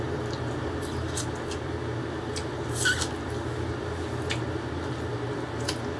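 A person eating fish with her fingers close to the microphone: chewing and lip smacks, a scatter of small wet clicks, the loudest about halfway through, over a steady low hum.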